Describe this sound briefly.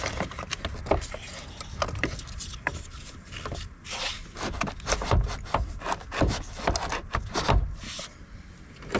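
Irregular metallic clinks, clicks and knocks of hand tools, a socket ratchet with extension among them, working on a car battery's terminals and fittings.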